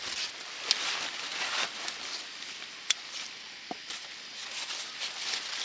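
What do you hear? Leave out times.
Leafy garden plants rustling in repeated bursts as vegetables are picked by hand. There are a few sharp clicks scattered through, scissors snipping stems.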